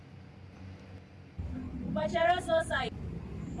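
Steady low outdoor background hum, then an abrupt jump in level about one and a half seconds in, followed by a girl's high voice speaking briefly into a microphone.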